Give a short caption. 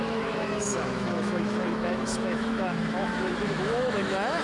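Engines of several old saloon stock cars running hard around an oval, their pitch rising and falling as the drivers rev and back off, with scattered sharp clicks.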